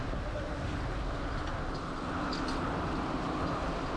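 Steady low rumble of wind and road noise while riding a road bicycle, with traffic noise mixed in.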